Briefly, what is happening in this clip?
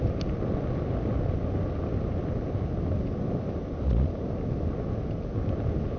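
Mountain bike in motion: a steady low rumble of wind on the microphone and tyres on the trail.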